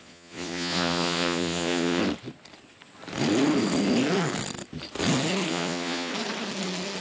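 Zipper on the door of an Ergen Lounge Shelter S5 tent being pulled open in three long strokes, starting about half a second in, a rasp whose pitch rises and falls with the speed of the pull.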